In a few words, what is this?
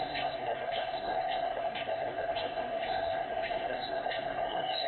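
animal chorus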